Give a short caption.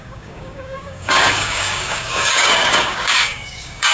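Scrap iron clanking and banging as it is loaded.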